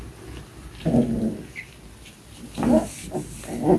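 25-day-old puppies making short vocal sounds as they play, in brief bursts: one about a second in and a few close together near the end.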